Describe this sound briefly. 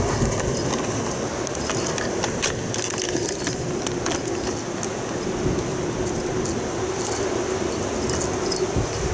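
Small bell on a cat's collar jingling in irregular tinkles and clicks as the cat bats and bites at a toy mouse, over a steady low hum.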